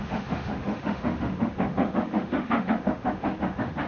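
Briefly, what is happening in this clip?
BR Standard Class 4MT two-cylinder steam locomotive working under power.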